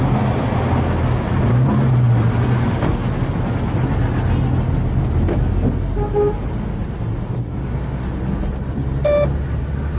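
Steady low rumble of a car engine running. A sharp click comes about two and a half seconds in and a knock about five seconds in, as a car door is opened and shut. A short buzz sounds near the end.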